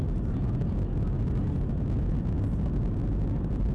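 Boeing 737-700 jet engines running with a loud, steady rumble, heard inside the cabin, with the cabin rattling and knocking as the plane rolls over a bumpy runway.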